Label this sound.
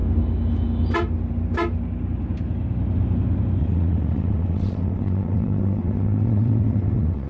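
bus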